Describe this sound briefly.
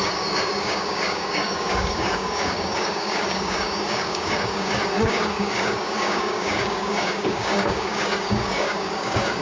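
Honeybees buzzing steadily around opened honeycomb frames, with a few light knocks and scrapes from a hand uncapping fork working the comb.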